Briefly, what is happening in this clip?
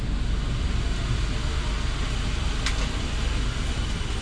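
Inside a moving passenger train coach: the steady low rumble of the coach running on the track.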